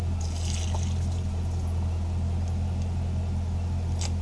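A steady low mechanical hum, with a short hiss about half a second in as coolant starts to escape around the coolant temperature sensor being unscrewed, and a single light metallic click a little after four seconds.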